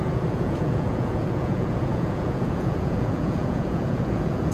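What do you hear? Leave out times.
Steady cabin noise inside a Boeing 787-9 airliner in flight.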